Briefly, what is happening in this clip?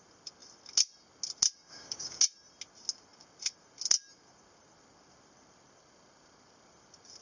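Sharp metallic clicks from a Scarab D/E 2704 out-the-front automatic knife being handled.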